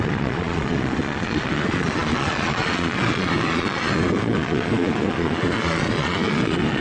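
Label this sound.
jet airliner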